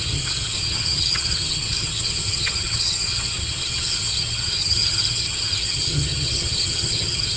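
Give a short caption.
Night chorus of crickets and other insects: a steady, many-voiced high trilling at several pitches over a low steady rumble.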